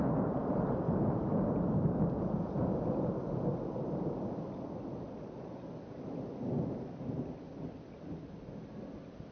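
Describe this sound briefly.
Thunder rumbling.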